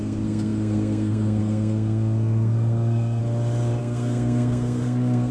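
Ford Fiesta ST's turbocharged 1.6-litre four-cylinder engine heard from inside the cabin, pulling under load at steady revs.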